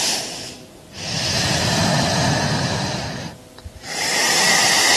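A person breathing slowly and deeply, loud enough to hear, while holding a yoga pose. One breath ends just under a second in, the next lasts about two and a half seconds, and a third begins near four seconds.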